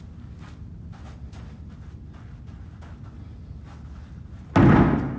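A thrown ball hits a plywood wall with a single loud bang about four and a half seconds in, trailing off quickly. Before it, only faint scattered ticks.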